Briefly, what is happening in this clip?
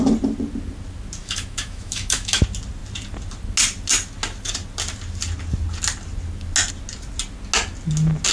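Clear plastic packaging of a RAM module being pried open by hand: irregular plastic clicks and crackles.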